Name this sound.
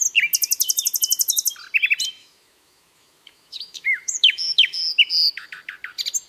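songbird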